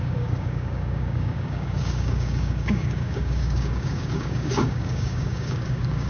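Steady low rumble of a motor vehicle engine close by. A single sharp knock comes about five seconds in.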